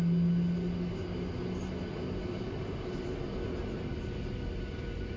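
Boeing 737 airliner engines and airflow heard from inside the passenger cabin while the aircraft rolls on the runway: a steady rumble with a constant hum, and a lower hum that fades away about half a second in.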